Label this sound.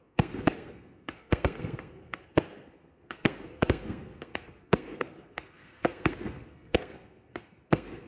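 fireworks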